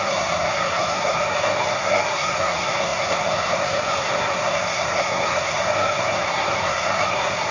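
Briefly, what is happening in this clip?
Hair dryer blowing steadily, drying a kitten's fur after its first shampoo.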